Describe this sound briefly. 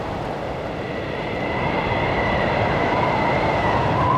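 Wind howling: a steady rush with a thin, wavering whistle that drifts gently up and down in pitch.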